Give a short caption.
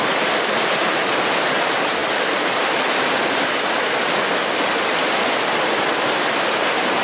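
Fast-flowing river rushing over rocks in shallow rapids, a steady full rush of water with no breaks.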